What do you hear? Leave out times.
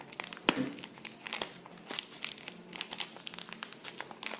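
Plastic toy packaging crinkling and crackling as it is worked open by hand, in a steady run of irregular crackles, with a little tearing.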